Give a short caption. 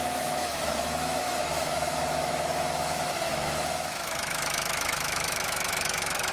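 Tractor engines running hard while the tyres spin in deep mud, with a steady engine note that wavers in pitch.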